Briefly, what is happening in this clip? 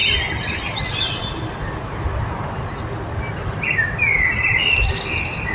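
Songbirds singing.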